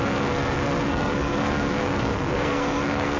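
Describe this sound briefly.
Bajaj Pulsar RS200's 200 cc single-cylinder engine at full throttle, pulling toward top speed, heard from the rider's seat. Its pitch climbs slowly, with a few brief dips along the way, over a low rush of wind.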